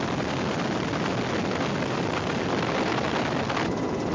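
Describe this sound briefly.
Steady rushing helicopter engine and rotor noise, its tone and level changing abruptly several times.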